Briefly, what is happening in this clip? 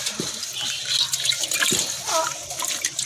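Water splashing and dripping in a metal pot as a large catla carp is grabbed by hand and lifted out, with irregular splashes.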